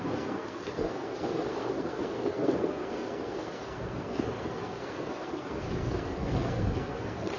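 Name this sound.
wind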